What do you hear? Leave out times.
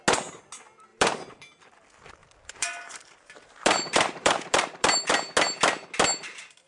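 Handgun shots fired at steel plate targets, the plates clanging on hits.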